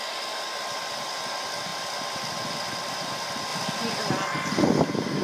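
Hand-held hair dryer running with a steady rush of air and a constant whine, pretty loud, switching off near the end.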